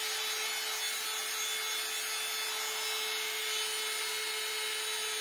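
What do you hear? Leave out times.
Small handheld craft heat gun blowing steadily to dry chalk paint on wood: an even rushing hiss with a steady hum.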